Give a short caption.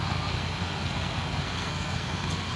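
Diesel engines of two rice combine harvesters, a Yanmar 82 and a modified 70, running steadily with an even low drone.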